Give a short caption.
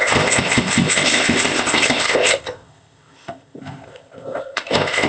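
Jack industrial sewing machine stitching through fabric in runs.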